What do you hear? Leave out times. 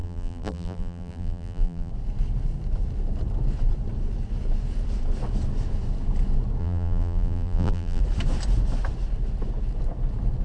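Inside-the-cabin rumble of a Mercedes GLA 200 CDI 4Matic, its diesel engine and tyres, driving along a rough dirt track.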